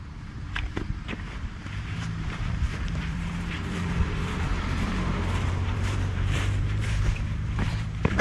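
A steady low engine hum from a motor vehicle builds over a few seconds and then eases off. Near the end come two sharp knocks as the pickup truck's door is opened and its cab is reached into.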